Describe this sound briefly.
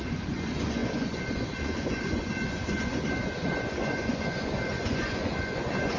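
Empty coal hopper cars rolling past.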